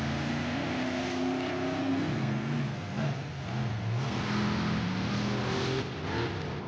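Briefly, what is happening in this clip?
Tube-chassis off-road buggy engines revving hard, the pitch climbing and dropping again and again as the rigs power through mud and up a dirt hill. Rushing noise swells over the engines at times.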